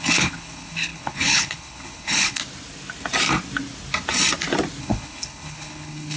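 A thin tool scraped in short strokes along the edge of a metal ruler across a textured, painted surface: five scratchy strokes about a second apart. A faint steady hum comes in near the end.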